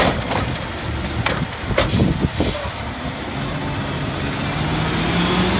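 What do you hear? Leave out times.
CNG engine of an Autocar WXLL McNeilus front-loader garbage truck running low as the truck pulls up to the carts.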